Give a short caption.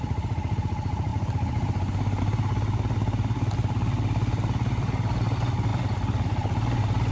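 A motor vehicle's engine running steadily under way.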